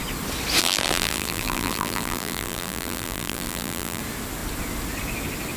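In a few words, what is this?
fishing tackle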